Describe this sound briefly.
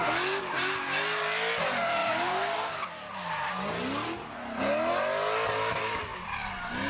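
Lexus IS300 drift car sliding sideways, its engine revving up and down over and over as the throttle is worked, with tyres skidding and squealing through the drift.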